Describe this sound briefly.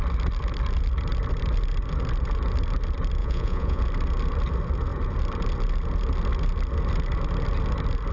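Dog scooter moving fast over a gravel forest road behind a two-dog team: a loud, steady low rumble of wind buffeting the camera microphone and the wheels rolling on gravel.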